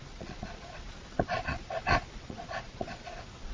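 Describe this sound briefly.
Pencil writing on paper over a wooden surface: faint, quick scratchy strokes in small irregular clusters, with sharp little ticks as the tip touches down.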